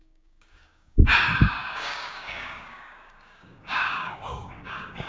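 Three breathy, unpitched gasps and exhalations from the ensemble, used as an extended technique in a contemporary piece. The first comes suddenly about half a second in with a low thump and fades over a couple of seconds; two shorter ones follow.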